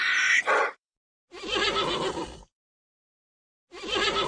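A horse whinnies twice, each call about a second long and starting roughly two and a half seconds apart. A different short sound carried over from before ends about a second in.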